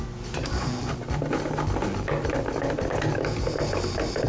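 Small clicks and taps of a Poulan chainsaw's plastic top cover being pressed into place and fastened. A busy run of light ticks and knocks starts about a second in.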